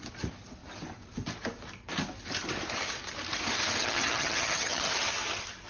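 A cardboard shipping box being opened by hand: a few light knocks and clicks on the cardboard, then about three seconds of rough tearing and rustling as the packing tape comes off and the flaps are pulled open. The noise is loudest just before the end.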